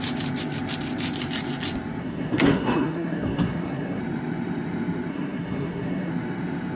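Hand grinder grinding salt and pepper in a fast run of clicks for about two seconds. Then one loud clunk as the air fryer drawer is pulled out. Under it all is the steady hum of the Cosori dual-basket air fryer running.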